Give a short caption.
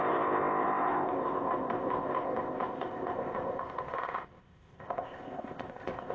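A small motorcycle's engine running with a steady ticking.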